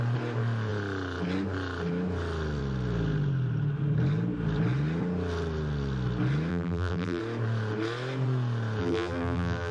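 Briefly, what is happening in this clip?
A 1998 GMC Safari's 4.3 L Vortec V6 heard at the tailpipe.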